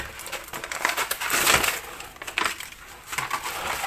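Rustling and crinkling of a rolled diamond-painting canvas and its white paper covering being unrolled by hand, in a series of rustles that are loudest a little before halfway through.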